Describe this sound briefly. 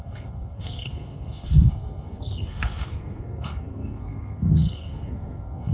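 Male emu giving short, deep grunts, about six at irregular intervals. This is the grunting a male emu makes in mating season, which had first seemed like something caught in his craw. Behind it run a steady high drone and repeated short falling chirps.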